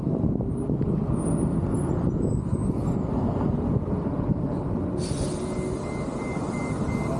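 Steady low rumble of idling traffic and a transit bus at an intersection. About four and a half seconds in, the bus lets out a sudden hiss of compressed air that lasts about three seconds, with a string of short beeps running through it.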